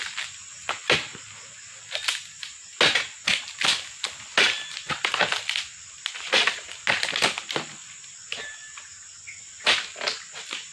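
Oil palm pruning chisel (dodos) on a long pole chopping into the frond bases of a short oil palm: a series of sharp chops, irregularly spaced, about one a second, some in quick clusters.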